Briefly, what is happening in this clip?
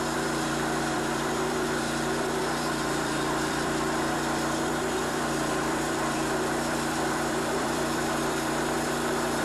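Vallee Sawmills Green Monster Wide bandsaw mill running steadily under load, its engine-driven band blade cutting lengthwise through a wide maple log.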